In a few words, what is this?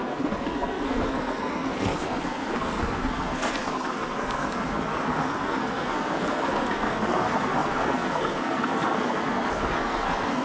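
stream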